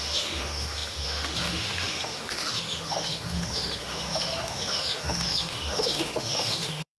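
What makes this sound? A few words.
bird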